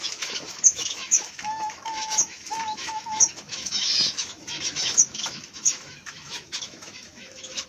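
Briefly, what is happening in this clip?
Caged Java sparrows chirping: a busy run of short, high chirps and quick trills.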